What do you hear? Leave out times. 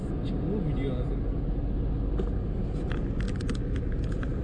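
A car driving at speed on a highway, heard from inside the cabin: a steady low road and engine rumble with frequent small clicks and rattles.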